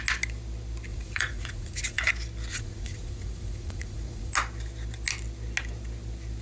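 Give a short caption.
Eyeshadow powder being scraped and tapped out of plastic makeup palettes into a glass dish.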